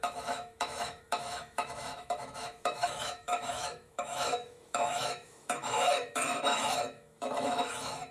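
Flat hand file rasping along a steel axe blade in repeated push strokes, roughly one and a half a second, with short gaps between them. The steel is hard in one spot and soft in another, probably from having sat in a fire.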